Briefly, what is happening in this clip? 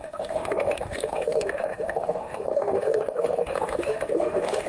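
River water sloshing, bubbling and gurgling around a half-submerged camera, heard muffled and irregular as the surface breaks over the lens.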